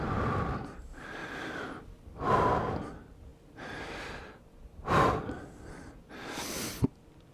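A man breathing audibly in and out through a headset microphone, about one breath sound a second, while exercising. There is a short sharp click near the end.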